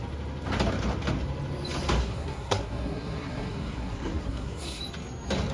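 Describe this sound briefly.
Automated side-loader garbage truck's engine running under the whine of its hydraulic lifting arm.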